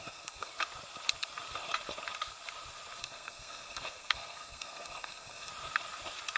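Mountain bike rolling over a dirt forest trail: tyre noise with frequent small rattles and knocks as the bike goes over roots and bumps, over a faint steady whine.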